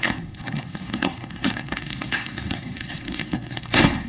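Handling noise from a plastic DVD case being moved about on a shaggy rug: scattered light clicks and crinkly rustles, with one louder brushing knock about four seconds in.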